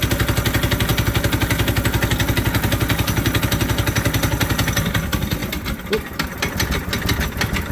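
Predator 212cc single-cylinder four-stroke engine running on choke just after a cold start. It fires in a steady rapid beat, then runs weaker and more unevenly for a couple of seconds past the middle before picking up again.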